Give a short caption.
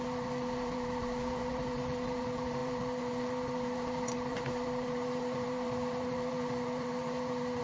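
Steady electric-motor hum with a fixed, pitched drone from the CNC router's running equipment while the spindle is stopped, with a few faint metal clicks from spanners on the collet during a bit change.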